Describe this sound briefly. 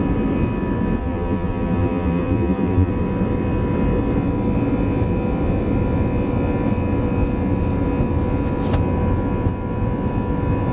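Airbus A319 jet engines heard from inside the cabin over a steady low rumble.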